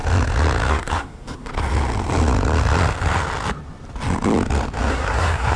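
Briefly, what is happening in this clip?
Fingers scratching and rubbing a black padded fabric case held close to the microphone. The strokes come in quick, irregular runs broken by brief pauses.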